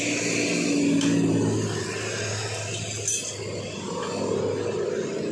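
Metal hand tools clinking on a scooter's rear-wheel hardware during a tyre change, with two sharp clinks about two seconds apart, over steady traffic noise.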